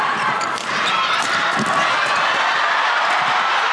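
Badminton rackets striking a shuttlecock in a fast rally, a series of sharp clicks, with brief shoe squeaks on the court over a steady crowd hum.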